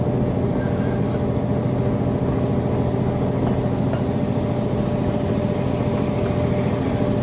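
A heritage passenger train running along the track, heard from the side of a wooden carriage: a steady rolling clatter of the wheels on the rails with a steady drone underneath.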